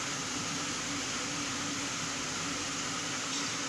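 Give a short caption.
A forklift moving through a spinning mill.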